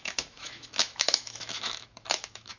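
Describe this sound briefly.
Plastic packaging of Rainbocorns Sparkle Heart Surprise eggs crinkling and crackling as it is picked at and peeled off by hand, in short irregular snaps and rustles.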